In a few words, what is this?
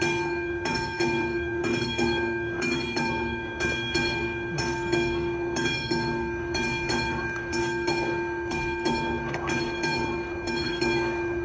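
level crossing bell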